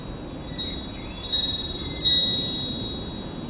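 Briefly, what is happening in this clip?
Wind chimes ringing irregularly, many high metal notes struck and overlapping, over a steady low rumble.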